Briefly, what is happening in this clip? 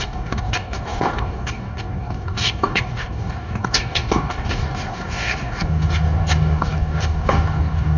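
Tennis rally on a hard court: sharp pops of rackets striking the ball.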